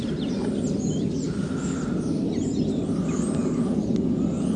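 Outdoor ambience: a steady low rumble of background noise with small birds chirping in short, high calls throughout.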